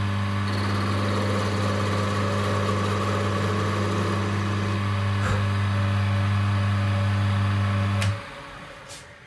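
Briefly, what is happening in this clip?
Wood lathe's electric motor running with a steady hum while a chess piece is turned.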